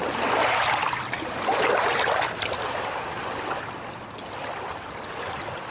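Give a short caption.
Small waves lapping onto a sandy beach, the wash swelling and fading.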